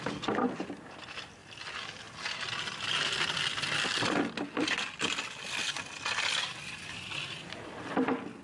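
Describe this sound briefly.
Bicycle and scooter wheels rolling over rough tarmac and banging onto a makeshift wooden plank ramp, in several passes, each with a sharp knock as a wheel hits the ramp or lands.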